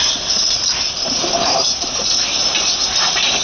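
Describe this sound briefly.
A team of draft horses dragging a weighted pulling sled over dirt: hooves striking the ground and harness and trace chains clinking and jangling irregularly.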